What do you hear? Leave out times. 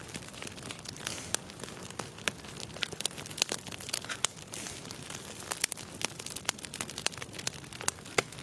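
Campfire of dry deadwood sticks crackling and popping, with many sharp irregular snaps over a steady hiss of burning.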